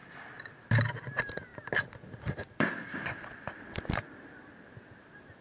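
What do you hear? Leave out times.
Aerial firework shells bursting.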